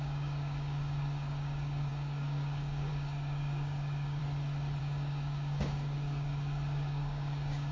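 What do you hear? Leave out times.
Hot air gun's blower running with a steady low hum while a chip is reflowed onto a laptop logic board.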